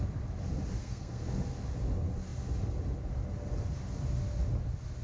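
Heavy wind rumble on the microphone over rushing water, from a boat running at speed on the open sea.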